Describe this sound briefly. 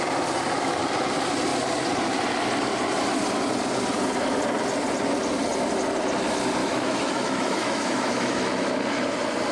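Royal Navy Merlin HM1 helicopter flying close by: a loud, steady noise of its three turboshaft engines and rotors.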